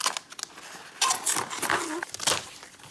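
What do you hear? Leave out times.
A toy's cardboard retail box and its packaging being opened by hand: scattered clicks and rustles of card flaps and inserts.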